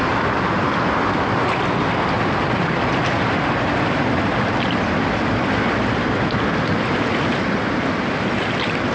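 Steady rushing of a river's current flowing over a shallow riffle, with a few faint clicks.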